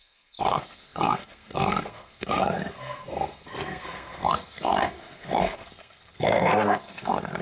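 Wild boar grunting repeatedly: about a dozen short, rough grunts at irregular intervals, roughly two a second, starting about half a second in.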